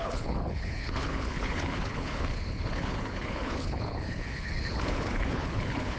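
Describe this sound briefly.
Mountain bike rolling fast down a loose gravel trail: tyres crunching over the gravel and the bike rattling, with wind rushing over the microphone as a steady low rumble.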